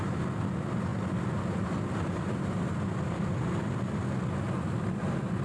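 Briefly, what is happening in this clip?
Cabin noise of a Toyota Corolla Altis 1.8 automatic cruising at about 140 km/h: a steady low drone of engine and road noise heard from inside the car.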